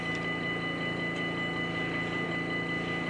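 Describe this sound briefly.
Level-crossing warning bells ringing steadily while the barriers are down.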